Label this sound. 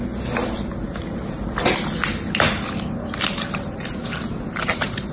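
slime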